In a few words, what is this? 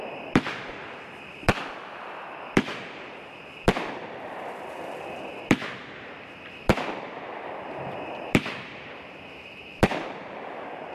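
firework cake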